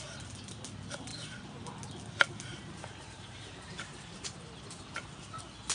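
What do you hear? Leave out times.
A kitchen knife taps irregularly on a wooden cutting board as bitter gourd is sliced.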